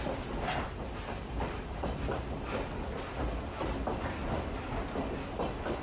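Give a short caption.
Ride noise inside a vintage passenger coach in motion.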